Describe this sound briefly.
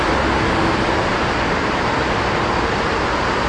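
Steady city road-traffic noise, an even, unchanging hum with no single vehicle or train passing standing out.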